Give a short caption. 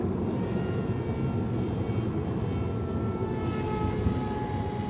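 Foam Mugi RC delta-wing plane flying.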